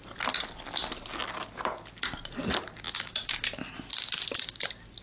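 Snow crab legs being cracked and snapped apart by hand: a run of sharp shell cracks and crunches, with a longer crackling break about four seconds in.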